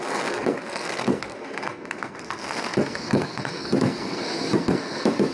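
Aerial fireworks bursting overhead in a rapid, irregular series of about a dozen bangs, with crackling between them. A high hiss sets in about halfway through and carries on over the bangs.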